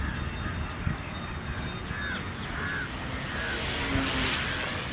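Electric foam RC model plane (a P-51 Mustang) flying past close overhead, its motor and propeller whine swelling briefly about four seconds in, then fading.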